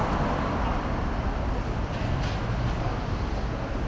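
Steady city street noise of traffic, with wind rumbling on the microphone.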